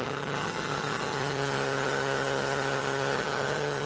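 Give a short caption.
Flight Design CTLS's Rotax 912 four-cylinder engine and propeller heard from inside the cockpit on takeoff.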